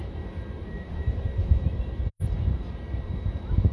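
Outdoor rumble of wind buffeting a phone microphone in irregular low gusts, with a faint steady high whine underneath. The sound cuts out completely for an instant twice.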